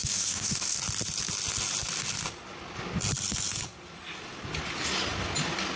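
Stick (SMAW) arc welding a steel hinge to a plate: the electrode arc crackles and sputters steadily. It breaks off about two and a half seconds in, strikes again for under a second, then stops, leaving only faint scattered clicks.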